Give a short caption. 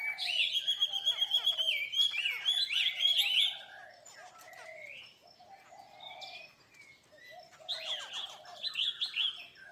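Caged laughingthrushes (khướu) singing loud, varied whistled phrases with hardly a pause.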